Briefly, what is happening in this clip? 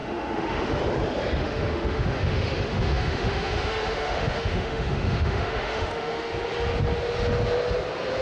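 Boeing 777-300ER's GE90 turbofans spooling up for takeoff.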